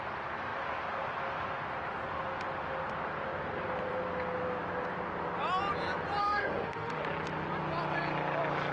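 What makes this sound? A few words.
outdoor ambience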